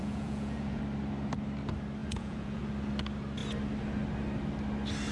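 A steady low hum runs throughout, with a few light clicks. About four and a half seconds in, a cordless drill-driver's motor whines briefly as it backs out a screw holding the car's inner door panel.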